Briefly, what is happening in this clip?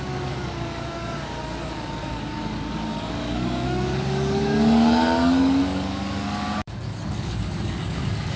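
Sports and custom cars pulling away one after another, their engines accelerating with the pitch climbing and dropping at each gear change. There are several short passes, and the sound breaks off abruptly at each cut.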